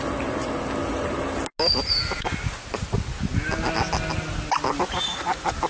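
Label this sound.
otter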